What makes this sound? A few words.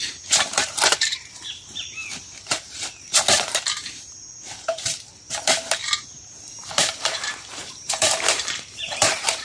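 hand planter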